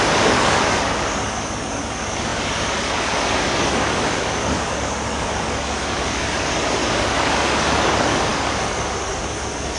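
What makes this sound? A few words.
waves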